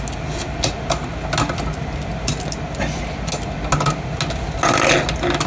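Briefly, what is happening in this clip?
Small plastic parts of a Machine Robo Mugenbine toy robot clicking and rattling as they are handled and plugged onto the figure.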